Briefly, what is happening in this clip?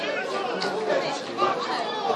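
Chatter of several spectators talking over one another, a steady mix of overlapping voices.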